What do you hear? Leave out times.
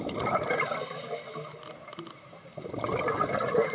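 Scuba diver's regulator breathing underwater.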